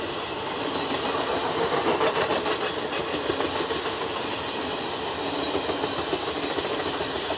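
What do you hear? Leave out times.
Coaches of an Indian Railways express train passing at speed.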